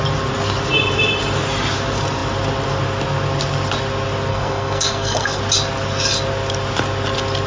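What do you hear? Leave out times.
Peepal leaves being dipped and pressed by hand into water in a stainless steel bowl.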